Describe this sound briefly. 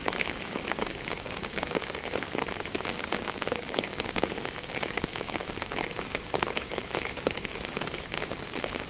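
Steady rain, many drops pattering with fine, dense ticks.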